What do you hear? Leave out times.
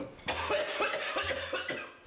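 A man coughing repeatedly, in a run of sharp coughs, with a red pepper flake caught at the back of his throat and burning.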